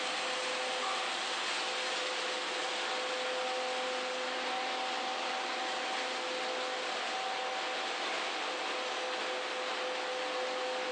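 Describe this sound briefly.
Corn stick production machinery running steadily: a loud, even machine noise with two steady whining tones held throughout.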